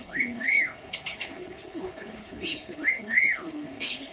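Small pet parrots (lovebirds and a caique) calling: short sharp chirps, and twice a pair of quick rising-and-falling whistled calls, over soft low chatter.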